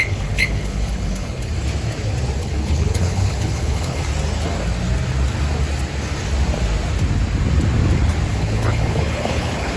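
Harley-Davidson Milwaukee-Eight 107 V-twin engine idling with a steady low rumble.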